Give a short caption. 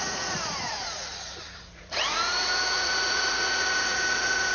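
Electric urethane dispensing gun, its drill motor spinning the dynamic mixer and pumping the two-part windshield urethane.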